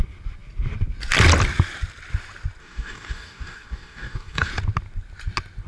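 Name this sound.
footsteps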